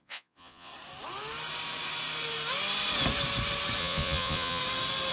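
Cordless drill with a spade bit boring a hole through a plasterboard wall. A few clicks come first, then the motor spins up with a whine rising in pitch. About three seconds in it settles to a steady whine, with rough grinding and knocks as the spade bit cuts into the board.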